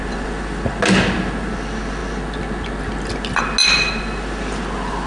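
Drinking glass being handled: a brief splash of liquid about a second in, then two sharp clinks of glass a little past halfway, the second louder and ringing.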